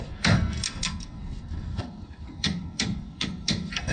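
Torque wrench working the bolts of a new left rear brake caliper on a 2008 Ford F250, giving sharp metallic clicks in two groups of about four: one group in the first second and a half, the other from a little before three seconds in. The bolts are being brought to 26 foot-pounds.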